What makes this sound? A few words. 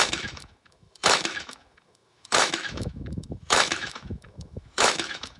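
revolver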